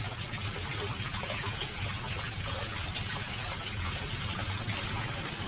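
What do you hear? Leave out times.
Small garden fish-pond waterfall: water spilling steadily over a stone ledge and splashing into the pond.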